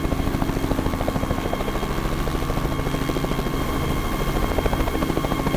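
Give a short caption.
Helicopter flying with a steady turbine whine over a fast beat of rotor blades.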